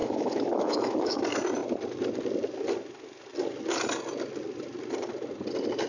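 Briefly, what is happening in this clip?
Small motorcycle engine running while being ridden on a dirt track.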